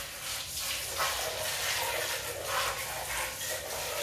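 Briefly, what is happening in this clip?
A jet of water spraying onto and splashing off a hard plastic vacuum-cleaner dust bin as it is rinsed and turned under the stream.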